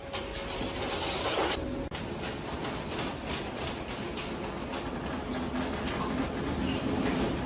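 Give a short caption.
Steady rumbling noise of wind and heavy seas against a ship working in a storm, broken by many sharp knocks and rattles.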